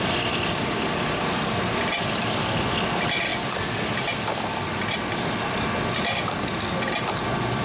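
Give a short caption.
Royal Master TG-12x4 centerless grinder running, thrufeed grinding carbide rods between a diamond grinding wheel and the regulating wheel under flood coolant: a steady wash of machine, grinding and coolant noise.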